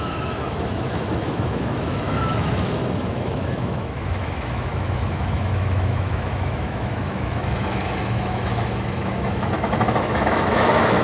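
Diesel engine of construction plant running steadily with a low hum, and a louder swell of noise near the end.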